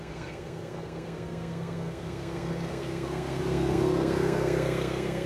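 A motor vehicle's engine running with a steady hum, growing louder to a peak about three and a half seconds in and then easing off a little as it passes.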